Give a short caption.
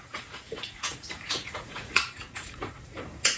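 Metal spoons clinking against bowls and a metal tray, with small wet chewing and eating sounds.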